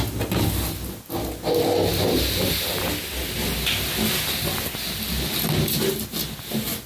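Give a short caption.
Irregular soft scrapes, taps and rubbing on a bathtub's surface as a pet rat moves about and a hand moves near it.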